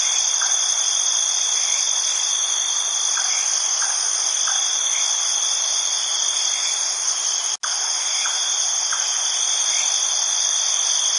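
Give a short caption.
Steady, dense chorus of crickets with a high, continuous trilling.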